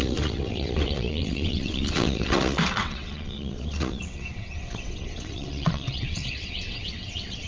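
Footsteps and scattered knocks on a wooden trailer ramp, the loudest a quick pair of thuds about three seconds in, with single knocks later. Steady low outdoor noise underneath and birds chirping.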